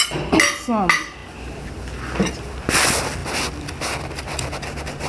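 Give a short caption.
Kitchen utensils and dishes knocking and clinking.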